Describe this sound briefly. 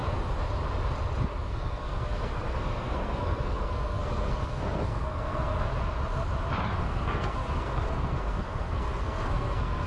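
Steady rolling road noise and wind rush from riding a small electric vehicle along the street, with a faint whine that drifts slightly in pitch.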